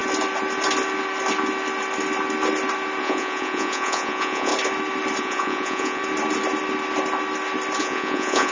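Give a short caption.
Homemade motor-driven pulley-and-belt machine running steadily: a constant hum-whine of several pitches with a fast, irregular ticking and rattling over it.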